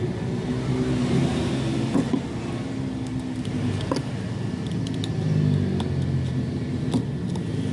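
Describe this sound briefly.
Craft knife blade scraping and shaving the edge of a panel of glued wooden ice cream sticks, with a few sharp clicks, over a steady low rumble.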